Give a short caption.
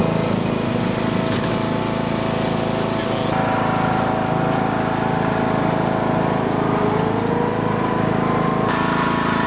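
Engine of a John Deere E100 riding lawn tractor running steadily as it tows a loaded utility cart.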